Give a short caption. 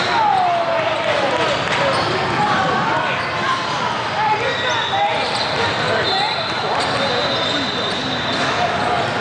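Basketball game sound in a large, echoing hall: the chatter of many voices, basketballs bouncing on a hardwood court, and sneakers squeaking on the floor several times, each squeak short and high.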